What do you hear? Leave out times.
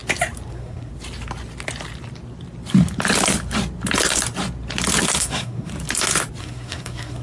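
Clear slime studded with pom-pom balls being squeezed and stretched by hand, giving sticky crackling and popping as air bubbles burst. Scattered small pops run throughout.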